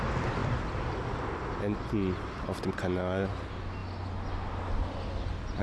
berlin, britzer damm: brücke - DOPAL: bridge across teltow canal
spoken words by hensch
Descriptions Of Places And Landscapes: april 29, 2010